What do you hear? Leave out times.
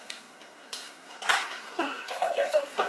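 Scattered small clatters and rustles of cardboard nugget boxes and plastic sauce cups being handled on a table while people eat.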